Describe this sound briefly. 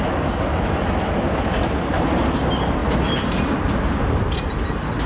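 A rake of bogie hopper wagons rolling past during shunting, their wheels clattering over rail joints in a steady rumble, with a few sharp knocks and clanks.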